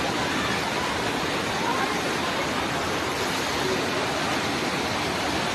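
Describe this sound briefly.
Fast-flowing floodwater rushing in a torrent down a flooded street, a steady loud rush of water.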